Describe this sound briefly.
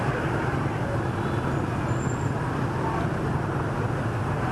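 Dense motorbike traffic: a steady hum of many small engines and tyres.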